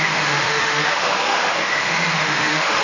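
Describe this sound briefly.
Nilfisk GM80 canister vacuum cleaner running steadily as its floor nozzle is pushed back and forth over a shag rug.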